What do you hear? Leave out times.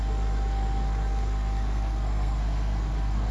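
Diesel engine of a 60-ton barge-mounted crane running steadily under load, with a steady whine over a deep rumble, as it hoists a boat of about 20,000 pounds.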